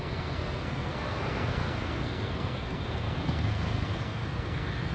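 Road traffic noise: a steady low rumble of passing vehicles, swelling a little midway.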